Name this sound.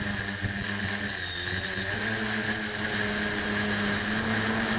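tricopter motor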